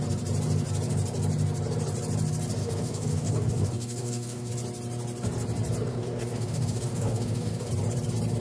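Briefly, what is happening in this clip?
A hand nail file (emery board) rubbed back and forth across toenails, a fine scratching. A steady low hum runs underneath.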